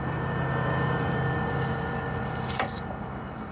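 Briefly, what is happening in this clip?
A steady low background hum.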